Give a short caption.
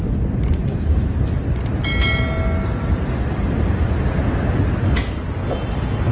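Continuous low rumble from a massive ammonium nitrate explosion, picked up on a phone.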